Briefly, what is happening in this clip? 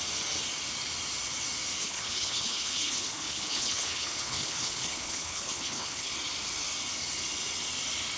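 Tap water running steadily over a soapy sponge held under the faucet and pouring into a foam-filled sink, an even hiss that does not change.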